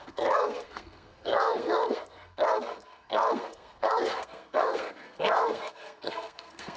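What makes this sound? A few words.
dog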